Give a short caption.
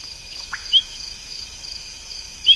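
Steady high-pitched chorus of night insects.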